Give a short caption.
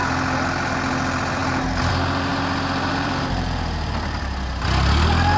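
Farmtrac 45 tractor's three-cylinder diesel engine running hard under load as the stuck tractor tries to drive out of deep sand.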